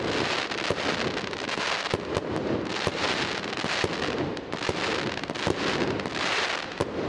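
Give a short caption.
Fireworks display.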